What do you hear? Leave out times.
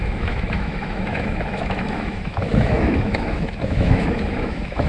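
Mountain bike ridden along a dirt forest trail: tyres rolling over the ground with a steady rumble, the bike rattling and knocking over bumps, and wind buffeting the microphone.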